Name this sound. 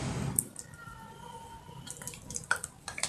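spoon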